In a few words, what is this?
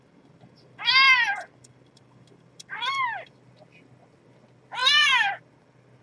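kitten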